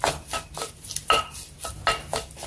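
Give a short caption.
Kitchen utensils clinking, tapping and scraping against a stainless steel pan and a ceramic bowl as mashed potato is spooned into the pan and stirred. A few separate clinks come first, two of them sharp and ringing.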